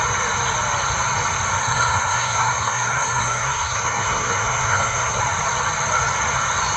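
A steady hiss, even and unchanging throughout, with faint constant tones in it.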